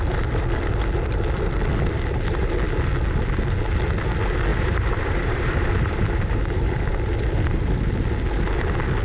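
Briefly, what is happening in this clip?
Steady wind rush on a GoPro Hero 8's microphone while riding a scooter along a road, with the rumble of the scooter's wheels on the surface.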